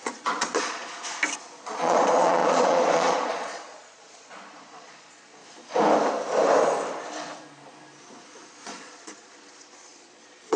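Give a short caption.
Close handling noise against wooden and metal fixtures.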